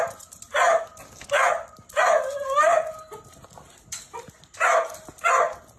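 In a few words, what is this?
dog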